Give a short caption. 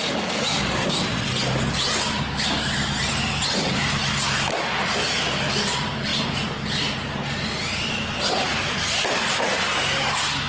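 A radio-controlled monster truck's electric motor whining up and down in pitch as it is driven hard, mixed with tyre noise and sharp knocks of ramp landings and tumbles on a concrete floor.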